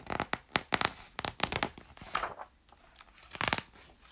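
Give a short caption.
Pages of a picture book being flipped and handled close to the microphone.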